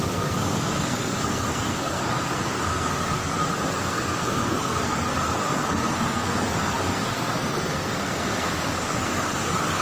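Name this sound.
waterfall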